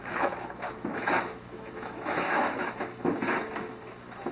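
Wrapping paper rustling and tearing in several short bursts as a present is unwrapped.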